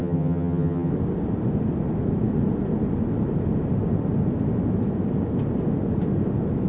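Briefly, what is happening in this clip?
Steady cabin noise of a jet airliner in cruise, heard inside the cabin: an even, low rush of engine and airflow with a faint steady hum.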